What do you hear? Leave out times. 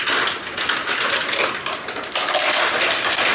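Plastic packaging crinkling and rustling as a graphics card is unwrapped from its bag by hand.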